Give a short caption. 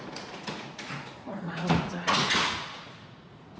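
Camera rubbing and knocking against clothing.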